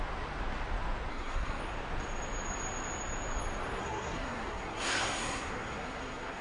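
City road traffic: a steady hum and rumble of passing cars and buses, with a short sharp hiss about five seconds in.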